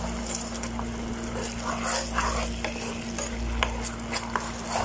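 Wooden spatula stirring and scraping a thick sauce of ketchup, sweet soy sauce and fried shallots and garlic around a nonstick frying pan, with a light sizzle.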